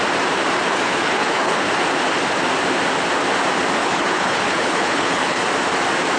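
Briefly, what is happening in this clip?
The Lower Falls of the Yellowstone River: a steady, even rush of falling water.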